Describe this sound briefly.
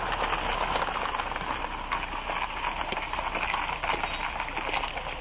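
Large wood fire burning, with a steady rush of flames and dense crackling and popping throughout.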